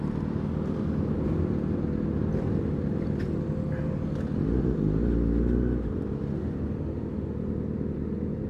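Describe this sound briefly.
Motorcycle engine running under way, heard from an onboard camera with road and wind noise.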